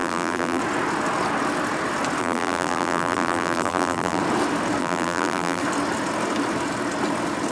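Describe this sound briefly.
Steady rushing wind and road noise from riding a recumbent bicycle, mixed with traffic on the highway alongside.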